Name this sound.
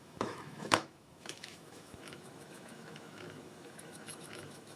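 sewing machine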